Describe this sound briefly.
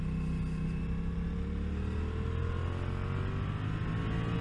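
Motorcycle engine running under way, its pitch climbing and falling several times as the rider accelerates and eases off through the bends, with steady wind noise over the microphone.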